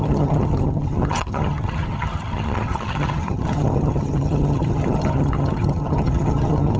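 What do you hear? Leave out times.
Wind buffeting the camera's microphone while a Giant Reign enduro mountain bike runs fast down a rough dirt trail, its tyres rumbling and frame rattling over the ground.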